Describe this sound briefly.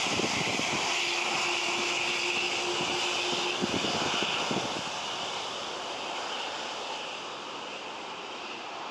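Boeing 757-200 freighter's twin jet engines running at taxi power.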